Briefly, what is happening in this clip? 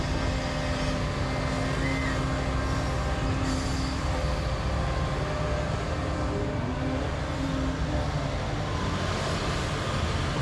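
Cat 335 and Volvo hydraulic excavators running while digging and swinging loads of topsoil: a steady diesel engine drone with a constant hum.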